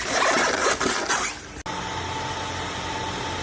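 Rustling and scraping of hands handling the unpacked induction cooker and its plastic packaging. After a sudden cut about halfway, the Pensonic PIC-2005X induction cooker runs under a pot: a steady fan hum with a thin, steady tone over it.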